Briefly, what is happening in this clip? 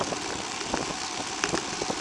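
Bicycle riding along a paved path, heard from a handlebar-mounted camera: steady rushing wind and tyre noise with frequent small rattles and knocks.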